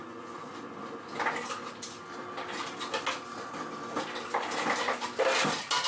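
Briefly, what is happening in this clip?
Kitchen clatter: hard dishes, cups and utensils knocking and rattling.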